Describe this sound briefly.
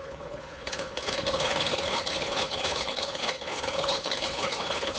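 Electric hand mixer running with a steady motor whine, its beaters churning a batter of creamed butter, sugar, egg and vanilla and rattling against the mixing bowl.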